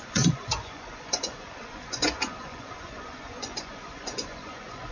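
Computer mouse buttons clicking faintly, in quick pairs and short runs about once a second, as lines are picked for trimming in a CAD drawing.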